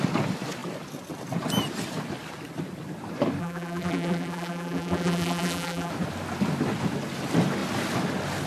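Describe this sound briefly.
Wind buffeting the microphone in frequent gusts and water splashing past the hull, over the steady hum of the inflatable chase boat's outboard motor.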